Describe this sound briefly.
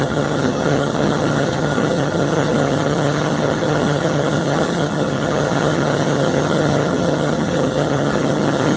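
Steady cabin noise of a Chevrolet Cavalier being driven on a snow-covered road: engine running and tyre noise, even throughout.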